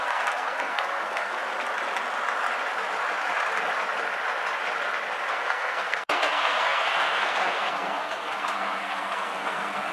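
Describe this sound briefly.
Model train running along the layout's track: a steady rolling hiss of wheels on rails and the locomotive's motor.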